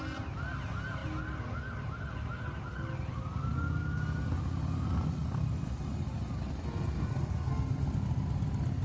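A siren sweeping quickly up and down, a little over two cycles a second, then one slower rise and fall that fades out, over a heavy vehicle engine rumble that grows louder about three seconds in.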